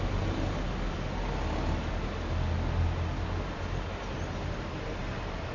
Cra., Medellín, Belén, Medellín, Antioquia, Colombia - La 30 A
Principalmente se escucha el ruido de automóviles, motos y buces. Se escucha el sonido de motores y del viento, pitos de diferentes vehículos. Se alcanza a oír como algunas personas hablan. Se alcanza a escuchar música. Silbido.
1 September 2022